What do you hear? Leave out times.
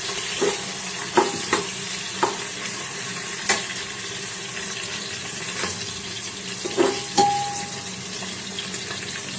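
Chopped onions sizzling in hot oil in a pressure cooker, a steady frying hiss.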